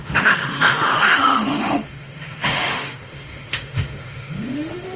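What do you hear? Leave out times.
Cat yowling at a dog.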